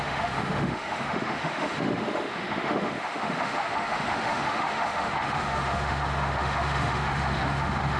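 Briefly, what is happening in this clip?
Shantui DH17C2 bulldozer's diesel engine running with a steady mechanical clatter while pushing sand. Its low rumble swells and drops back several times.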